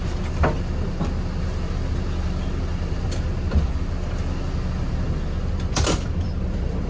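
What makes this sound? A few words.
minibus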